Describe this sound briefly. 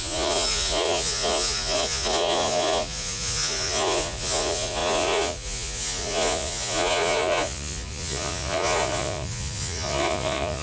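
A scale RC crawler's electric drivetrain works in short repeated bursts as it climbs a loose dirt slope, with scraping and scrabbling from its tyres and chassis on the soil.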